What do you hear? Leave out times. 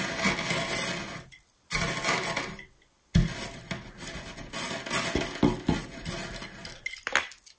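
Brown granules crackling and grinding as they are crushed under the base of a Pennywise head knocker figure.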